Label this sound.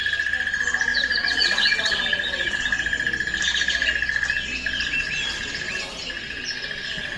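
birds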